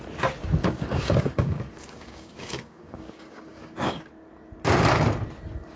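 Knocks and thuds of a bee smoker and hive gear being handled on a wooden hive lid: a quick cluster of knocks, two single ones, then a longer noisy burst near the end.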